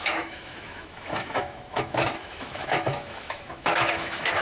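Steel pipe legs being fitted into the leg sleeves of a sheet-steel wood-burning camp stove: a series of separate light metal clinks and knocks, with a denser, louder run of metal clatter near the end as the legs seat.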